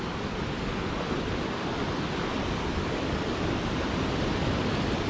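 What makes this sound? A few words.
waterfall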